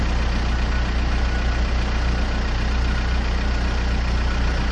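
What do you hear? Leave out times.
An engine idling steadily, a constant low hum that does not change.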